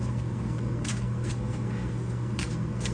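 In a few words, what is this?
hum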